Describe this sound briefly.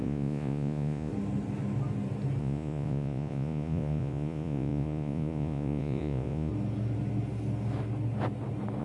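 Gondola cable car running through its station, heard from inside the cabin: a steady low mechanical hum with several held tones.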